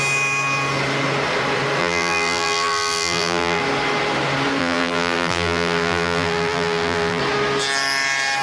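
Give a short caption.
CNC wood mortising machine running: a steady motor hum over the noisy scrape of its cutter in the wood. The hum breaks off briefly a few times.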